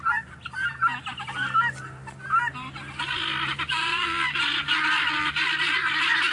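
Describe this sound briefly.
A flock of helmeted guineafowl calling.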